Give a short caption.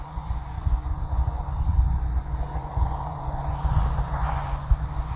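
Steady high chirring of insects such as crickets in a summer field, over a low uneven rumble and a steady low hum.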